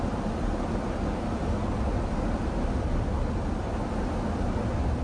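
In-cabin sound of a Daihatsu Rocky 4WD with its 1.0-litre turbo engine driving on a snow-covered road: a steady rumble of engine and tyres on packed snow.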